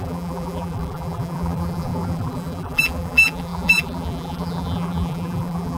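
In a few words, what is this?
RF meter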